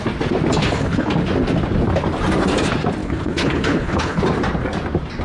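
Feral hogs crowded and jostling inside a welded-wire hog cage, making a continuous clatter of metal rattling and knocking with short grunts mixed in.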